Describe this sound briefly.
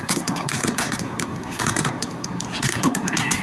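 Typing on a computer keyboard: runs of quick, irregular key clicks with short pauses between them.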